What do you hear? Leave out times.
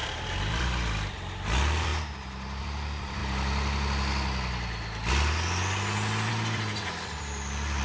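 Off-road trial truck's engine revving up and down again and again as it works through deep mud, with a few short sharp bangs in between.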